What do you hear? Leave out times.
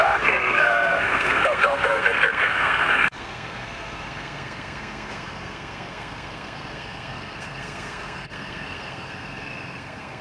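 Fire department dispatch radio traffic from a scanner.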